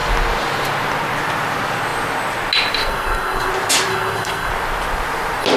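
Metal servo parts of a 4L60E transmission's 2-4 apply servo, piston and cover, clicking against each other as they are taken apart by hand: three short clicks, the loudest near the end, over a low steady background hum.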